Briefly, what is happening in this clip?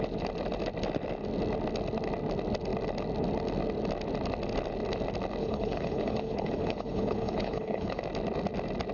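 Steady wind rush over a GoPro's microphone on a road bicycle ridden at racing speed.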